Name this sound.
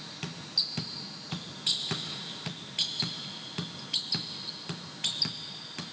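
basketball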